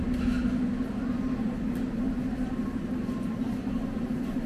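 Steady low hum of a metro train standing at the platform, with passengers' voices murmuring in the background.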